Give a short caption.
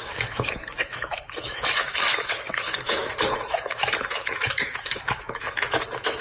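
White tiger cub suckling from a milk bottle's teat.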